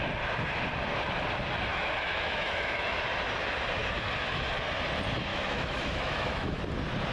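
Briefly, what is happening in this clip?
Jet airliner engines running at high power as an Airbus A321 climbs out after takeoff, a steady roar.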